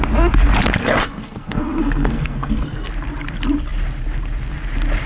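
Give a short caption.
Water splashing and sloshing against a windsurf sail and board floating on the water while the sailor treads water beside the rig.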